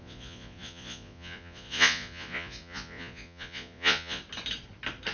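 Ratchet clicking in short runs as a 7/8 socket turns the top nut down onto a coil-over strut's shaft, with two louder metal clicks about two and four seconds in.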